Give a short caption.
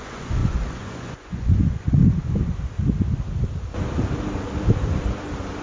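Outdoor ambience with wind buffeting the microphone.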